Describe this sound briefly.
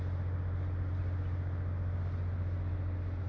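Loud, steady low machine hum, unchanging throughout, with a faint higher tone riding over it.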